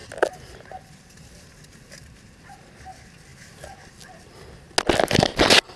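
Dry grass and sticks rustled and knocked by hand while poking at a crab hole: a few sharp clicks at the start, then a loud crackling rustle lasting just under a second about five seconds in.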